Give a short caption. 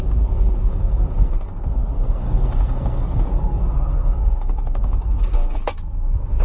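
Remapped Toyota Innova's engine and road noise heard from inside the cabin while driving: a steady low rumble with the engine note rising and falling as the car accelerates and eases off.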